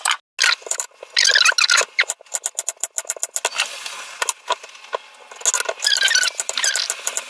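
A few scraping strokes of a vegetable peeler on the yam, then a cleaver chopping the peeled yam on a wooden cutting board in quick runs of sharp knocks, about five a second.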